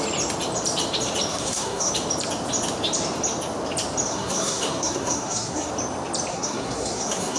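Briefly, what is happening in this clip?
Steady rush of flowing creek water, with small birds chirping repeatedly over it.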